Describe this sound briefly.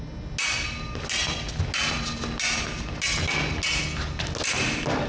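Thin rapier-style stage swords clashing blade on blade in a staged sword fight.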